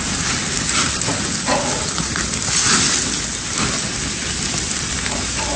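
Steak frying in melted butter with a steady sizzle and light crackle while it sears on its second side.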